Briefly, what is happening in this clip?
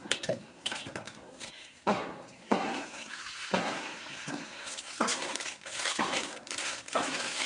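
Water splashing and being poured in irregular bursts, with short splashes coming and going throughout.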